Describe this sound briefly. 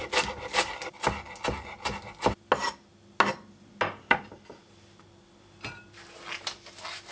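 Chef's knife shredding red cabbage on a wooden cutting board.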